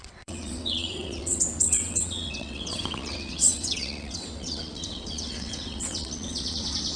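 Several woodland birds singing: a run of varied chirps and whistles, with a fast, even trill near the end, over a steady low background hum.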